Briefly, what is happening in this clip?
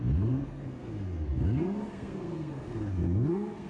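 A car engine revved in about five quick blips, each rising sharply and dropping back.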